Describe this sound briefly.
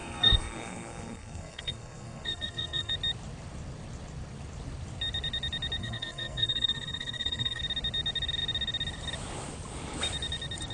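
A handheld metal-detecting pinpointer, a RicoMax, beeping rapidly at one steady pitch in long runs that stop and start, the sign that its tip is near a buried metal target in the dig hole. Short knocks and scrapes of digging in soil come between the beeps.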